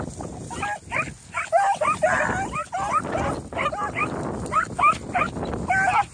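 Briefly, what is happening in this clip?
Beagles baying on a trail.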